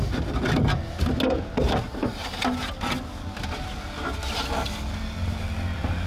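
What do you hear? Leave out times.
A BMW M2's plastic boot side trim panel is being pried and pulled free, giving a quick run of knocks and scrapes as its clips let go.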